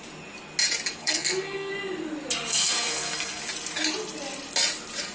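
Batter-coated needlefish pieces going into hot oil in a steel kadai for deep-frying: the oil bubbles and sizzles throughout, with several sudden loud bursts of sizzle as pieces go in, the biggest about two and a half seconds in.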